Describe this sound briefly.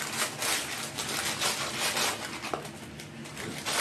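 Paper fast-food wrappers and a paper fries bag rustling and crinkling as they are handled and opened, in a run of short rustles.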